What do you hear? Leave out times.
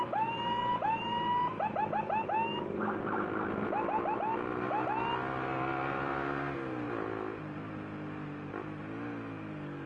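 Emergency sirens sounding.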